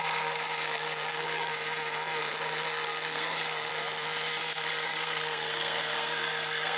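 Small high-revving motor of a radio-controlled model boat running at a steady pitch as the boat cruises.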